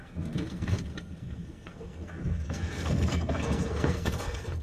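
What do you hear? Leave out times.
Monohull sailboat aground in breaking surf, heard from inside the cabin.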